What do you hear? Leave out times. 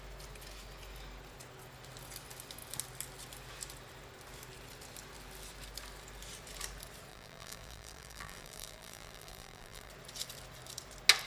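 Hands rustling and crinkling a bunch of wet, long green leaves as they are shaken, folded and knotted into a bundle.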